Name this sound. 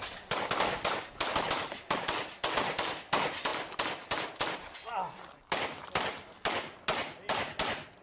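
pistol gunfire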